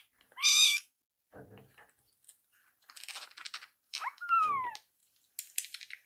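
Kitten meowing: two loud, high meows right at the start, then a meow that falls in pitch about four and a half seconds in. Between the calls come soft little clicks as it suckles from a nursing bottle.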